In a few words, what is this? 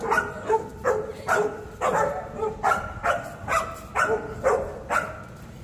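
dog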